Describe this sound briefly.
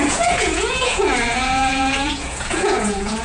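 Sizzling and crackling from a wok frying fish over a wood fire, a steady hiss throughout.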